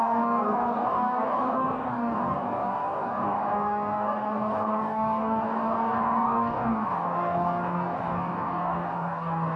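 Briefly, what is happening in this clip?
Four-cylinder car engine heard from inside the cabin, pulling hard through the gears. The revs climb.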